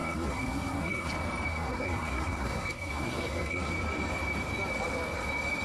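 Tram wheels squealing against the rails in one steady high-pitched tone, over a low rumble.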